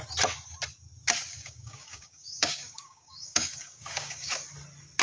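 A machete chopping into a dry bamboo pole: a series of sharp, irregular cuts roughly a second apart.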